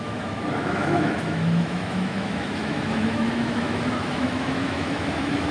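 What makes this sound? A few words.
metro train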